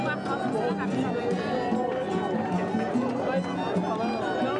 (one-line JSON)
{"title": "Barra, Salvador - Bahia, Brazil - Festival de Artistas de Rua", "date": "2014-03-16 00:21:00", "description": "Caminhando pela orla da praia da Barra em Salvador, me deparo com vários artistas de rua tocando, cantando, brincando, atuando, recitando poesia. Esse era um quarteto de violino, viola, cello e violão. As pessoas ao redor começaram a cantar com os artistas de rua.\nGravado com um simples gravador de mão Sony ICD PX312", "latitude": "-13.01", "longitude": "-38.53", "altitude": "10", "timezone": "America/Bahia"}